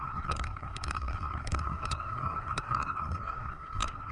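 Modified pulling tractor's engine running, heard from a camera mounted on the tractor, with a steady high whine over the low engine rumble. Scattered clicks and knocks from the ride over the dirt.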